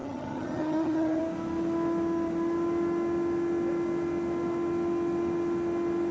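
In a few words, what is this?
thickness planer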